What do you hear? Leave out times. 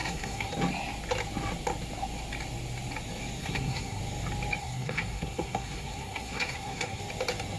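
Small scattered clicks and light knocks of a thermostat sensor's metal clip, its plastic cover and spade-terminal wires being handled and fitted onto a coffee maker's heater plate. A steady low hum runs underneath.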